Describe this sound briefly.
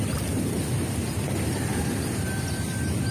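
Water splashing and sloshing as a fishing net is hauled and shaken out in waist-deep swamp water, over a steady low rumble of wind and water.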